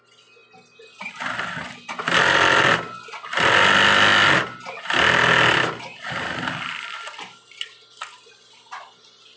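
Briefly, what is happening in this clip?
Juki industrial sewing machine stitching in short runs.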